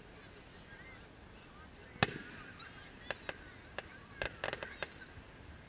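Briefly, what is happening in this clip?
Distant aerial fireworks.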